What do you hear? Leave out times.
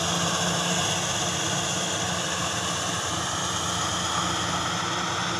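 Crawler bulldozer's diesel engine running steadily as it pushes and levels soil, with an excavator working close by.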